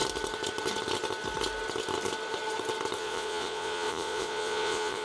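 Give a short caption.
Hot-air popcorn popper running: a steady fan-motor hum with many irregular sharp pops of kernels bursting.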